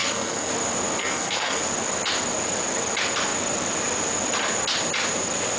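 Sharp AY-28H air conditioner outdoor unit: a steady hiss with a thin high whine, broken by about nine irregular sharp ticks.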